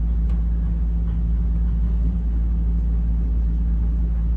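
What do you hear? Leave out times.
Steady low rumble of a vintage passenger carriage rolling along the rails behind a steam locomotive, heard from inside the car, with a constant low drone and now and then faint clicks and rattles.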